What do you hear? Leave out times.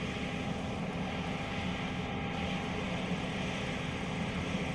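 John Deere S660 combine harvesting soybeans: a steady drone of the engine and the threshing machinery running under load.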